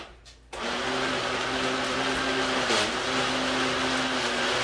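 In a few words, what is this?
blender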